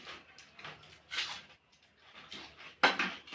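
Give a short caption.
Eating by hand from stainless steel plates: fingers mixing rice against the steel and chewing, with scattered small clinks.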